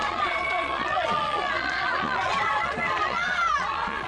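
Many high-pitched voices shouting and calling over one another without a break: spectators and young players yelling during live youth football play.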